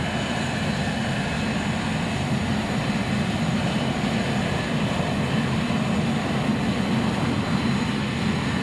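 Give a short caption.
Business-jet turbofan engines at low taxi power: a steady rushing hum with high whines over it that shift a little as the jets move.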